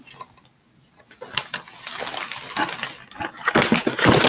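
Rustling and crinkling of shopping packaging as items are handled, with several sharp knocks near the end.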